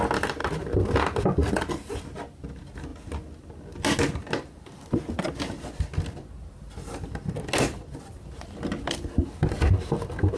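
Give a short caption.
Cardboard box and clear plastic blister tray of a trading-card collection being opened and handled.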